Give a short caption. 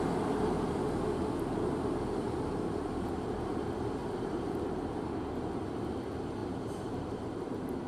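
A Northern Class 158 diesel multiple unit passing close by.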